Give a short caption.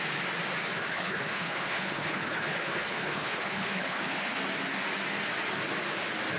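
Steady rushing of water in a cave, an even hiss with a few faint knocks over it.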